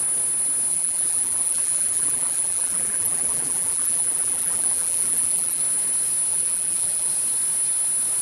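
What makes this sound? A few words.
jet engine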